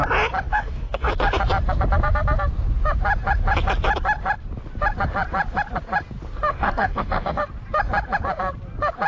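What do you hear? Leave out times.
Geese honking, many short calls in quick runs separated by brief gaps, with a low steady wind rumble underneath.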